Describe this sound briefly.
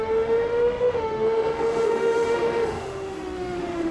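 Race cars accelerating hard down the drag strip, engines held at high revs.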